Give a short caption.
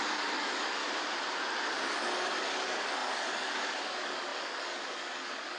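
Rushing floodwater churned by the wheels of a Case IH 185 tractor wading through it, with the tractor's diesel engine running underneath. The sound fades gradually as the tractor moves away.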